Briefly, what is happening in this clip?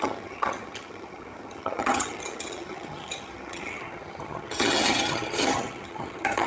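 A metal spoon clinking and tapping against a glass bowl and other kitchenware while spices are measured out.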